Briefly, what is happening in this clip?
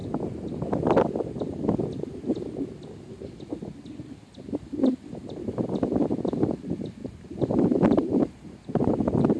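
Passenger train rolling slowly toward the microphone, pushed by its diesel locomotive.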